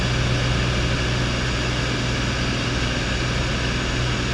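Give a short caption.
Single-engine light aircraft's propeller engine running steadily in level flight, heard inside the cabin as a loud, even low hum with rushing air noise over it.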